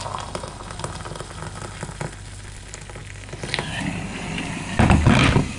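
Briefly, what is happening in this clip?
A teaspoon clinking against the inside of a cup while instant coffee is stirred.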